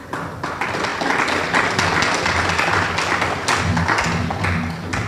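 Audience applauding: dense clapping that builds over the first second, holds steady, then dies away over the last second or so.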